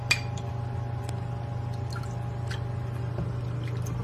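Wet greens and their liquid being lifted out of a plastic container into a ceramic bowl: soft squishes and drips, with a few light clicks, the sharpest just after the start. A steady low hum runs underneath.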